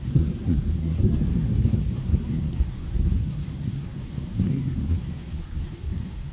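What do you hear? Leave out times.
Low, rolling thunder over steady rainfall.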